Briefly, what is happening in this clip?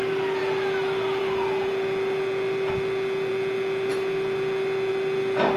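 Ganesh GT 1850 CNC lathe spindle drive winding down.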